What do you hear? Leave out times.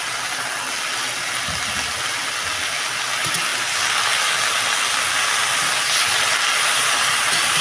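Chopped kohra saag greens sizzling in a hot kadai.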